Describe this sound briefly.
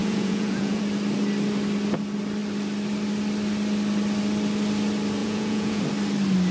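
Motorboat engine running steadily at towing speed, a constant drone over the hiss of the churning wake and spray.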